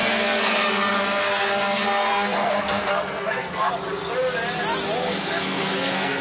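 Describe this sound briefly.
Several four-cylinder Hornet-class race cars running laps on a dirt oval, their engines rising and falling in pitch.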